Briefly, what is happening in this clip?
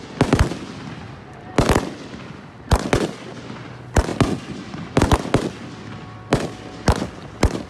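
Aerial fireworks going off one after another: sharp bangs at irregular spacing, some single and some in quick clusters.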